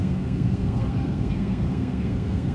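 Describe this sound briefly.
Cabin noise of a Boeing 737-700 with CFM56-7B engines on descent, heard from a window seat over the wing: steady engine and airflow noise with a hum.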